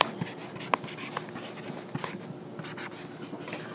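Stylus writing on a tablet's glass screen: faint scratching with a few sharp taps, strongest about a quarter of a second and a second in, over quiet classroom room noise.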